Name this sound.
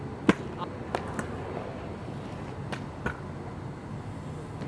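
scooter wheels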